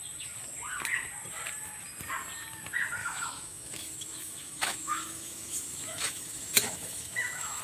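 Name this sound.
bird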